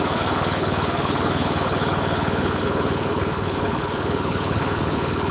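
Cub Cadet riding lawn mower's engine running steadily.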